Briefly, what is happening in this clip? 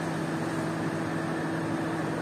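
A motor running with a steady hum under a continuous wash of water as dirty, soapy water is squeegeed across a soaked rug.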